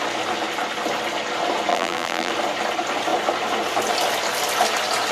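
Hot oil sizzling and bubbling steadily in a Hamilton Beach electric deep fryer as onion rings fry. About four seconds in, a few light clicks as the fryer lid is lifted, and the sizzle comes through a little louder.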